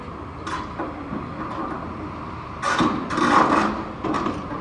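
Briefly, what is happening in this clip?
Excavator's hydraulic demolition shear gripping and bending a steel lattice tower.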